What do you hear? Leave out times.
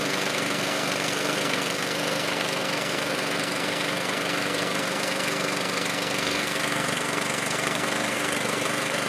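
McCulloch M40 120 Classic petrol lawnmower engine running steadily at an even speed just after starting. It is burning off oil that has gathered in its exhaust, which the owner puts down to the mower being tipped the wrong way or overfilled.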